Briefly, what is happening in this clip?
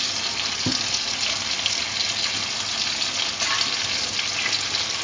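Pomfret braising in a pan of seasoned liquid on a gas stove, sizzling and bubbling in a steady hiss.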